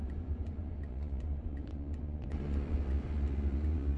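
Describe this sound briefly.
Cab-interior sound of a 2002 Chevy Silverado's 6.6 L Duramax V8 turbo-diesel driving at speed with road rumble, louder stretches under wide-open throttle alternating with quieter ones. The truck is being road-tested for a lack of power under load, with actual fuel rail pressure falling short of what the engine computer requests (code P1093).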